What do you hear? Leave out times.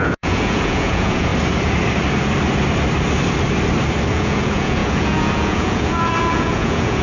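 Electric commuter train pulling away from a station platform: a steady rumble of wheels on rails.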